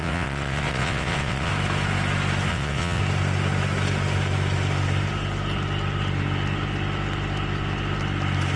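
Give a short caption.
Small farm tractor's engine running steadily under load while its rear rotary tiller churns a flooded rice paddy.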